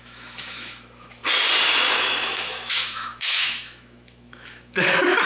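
A man's long hissing breath through the teeth, then two sudden sharp hisses about half a second apart, as he takes a shock from an electric fly-swatter zapper.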